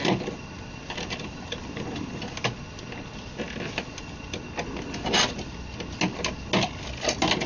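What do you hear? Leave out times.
Clear plastic bag crinkling and rustling in irregular bursts as a figure wrapped in it is lifted and worked out of a cardboard box.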